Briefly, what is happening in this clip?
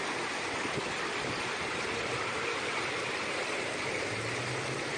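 Loud, steady rush of a heavy storm downpour driven by strong wind.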